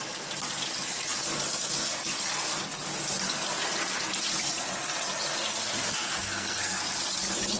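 Kitchen faucet running steadily, its stream splashing over a head of lettuce being rinsed by hand and into a stainless steel sink. The water cuts off near the end.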